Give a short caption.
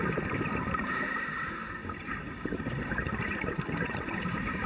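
Scuba diver breathing through a regulator underwater.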